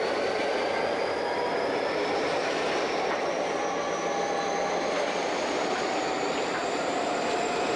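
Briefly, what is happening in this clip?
Diesel locomotives of a coal train rolling slowly past.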